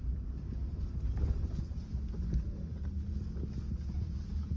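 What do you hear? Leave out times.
Low, steady rumble of a pickup truck's engine and tyres crawling over a rough dirt trail, heard from inside the cab.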